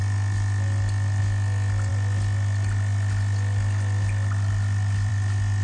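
Lavazza A Modo Mio capsule espresso machine's vibratory water pump buzzing loudly and steadily while brewing, with a faint high whine over the hum. The capsule is pierced and coffee is being dispensed.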